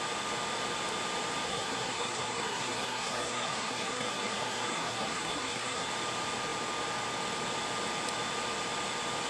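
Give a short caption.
Steady rushing air from a fan, with a faint constant whine over it.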